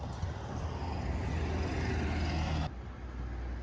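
A passing road vehicle's engine and tyre noise, a steady low rumble that grows louder as it approaches and then cuts off suddenly about three seconds in.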